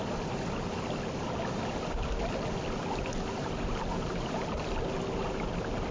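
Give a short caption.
Steady rushing and rippling of the river Ebro's water along a pebble bank, with a few brief low bumps.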